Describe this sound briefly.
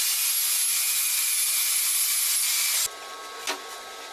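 Table saw running in four bursts while cutting OSB sheet. Each burst starts suddenly and is a loud, high-pitched motor whine, and the later ones end in a falling whine as the blade spins down. Between runs there are quieter clicks and knocks of the boards being handled.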